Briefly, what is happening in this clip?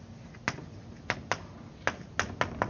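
Chalk tapping and scraping on a blackboard as words are written out by hand: clusters of sharp taps with short pauses between them.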